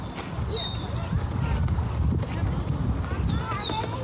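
Stroller wheels rolling over a crushed-gravel path: a low rumble with irregular knocks, louder in the middle.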